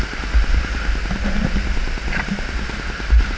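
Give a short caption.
Steady hiss of a small waterfall's water running down a rock face.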